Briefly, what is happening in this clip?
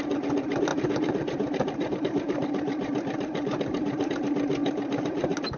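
Domestic electric sewing machine running steadily as it stitches through fabric, a motor hum with rapid needle ticking.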